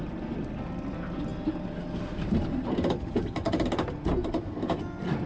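A boat under way with its motor running steadily, and a run of irregular clattering knocks through the middle.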